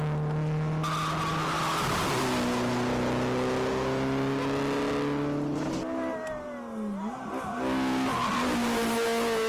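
Competition cars' engines revving hard on a hillclimb, loud and held high, the pitch climbing slowly in each gear and stepping at gear changes. Partway through the engine note drops and wavers with quick blips, then pulls up steadily again.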